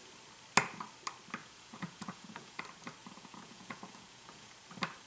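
Lock pick and tension tool working the pins of a pin-tumbler lock cylinder: a sharp click about half a second in, then a run of small, light clicks and ticks, with a few more clicks near the end.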